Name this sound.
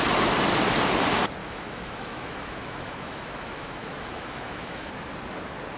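waterfall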